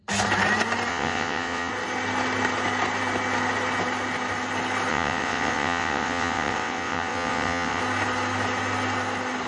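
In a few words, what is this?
blender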